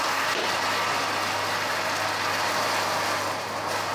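Hot caramel in a stainless steel saucepan sizzling and spitting as a little water is trickled in to deglaze it. The sizzle is loudest at the start, with a single sharp tick about half a second in, then settles into a steady sizzle that fades slowly.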